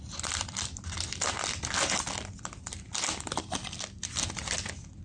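Foil wrapper of a Panini Mosaic football card pack crinkling and crackling rapidly as gloved hands handle it and tear it open, dying down near the end.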